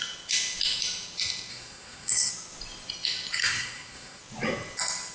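About a dozen faint, irregular clicks from a computer mouse and keyboard, over near silence.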